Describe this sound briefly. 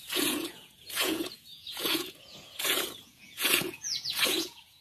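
Hand milking a cow into a steel pail.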